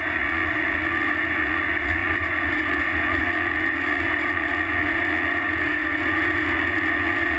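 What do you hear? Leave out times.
Terex TS-14B scraper's diesel engines running steadily on the move, a loud drone with a heavy low rumble.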